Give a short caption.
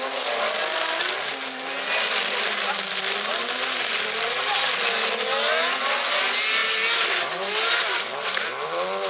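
Rally car engine revving up and easing off over and over, its pitch rising and falling in quick sweeps, under a steady hiss of heavy rain.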